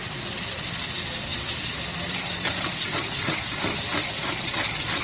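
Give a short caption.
Chicken pieces frying in hot oil in a wok: a dense, steady sizzle full of small crackles, as a metal ladle stirs them.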